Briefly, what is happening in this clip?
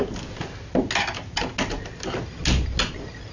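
A locked doorknob's latch being worked with a thin flat tool slipped into the door gap to pry it open: scattered small metal clicks and scrapes.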